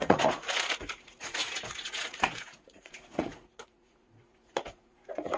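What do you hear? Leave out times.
Paper and cardboard packaging crumpled and handled in irregular rustling bursts, with light clicks and taps of small items set down on a table. A faint steady hum runs underneath.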